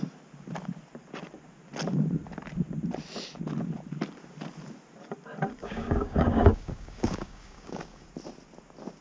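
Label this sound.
footsteps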